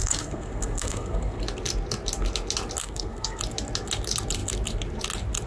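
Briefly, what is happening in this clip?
A rat gnawing and chewing a crunchy cheese snack: quick runs of small crisp crunches and clicks, with short pauses between the runs.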